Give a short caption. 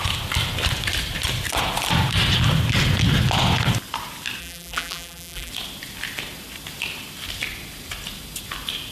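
Scattered knocks and thumps of bare feet on a stage floor and wooden chairs and a table being handled.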